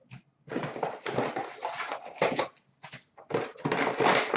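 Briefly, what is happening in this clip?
Hockey card packs being torn open and the cards handled.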